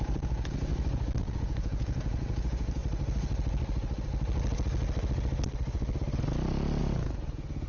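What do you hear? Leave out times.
Dirt bike engine heard up close from the moving bike on a rough trail, running loud with the revs rising and falling several times as the throttle opens and closes, with short easings of the throttle.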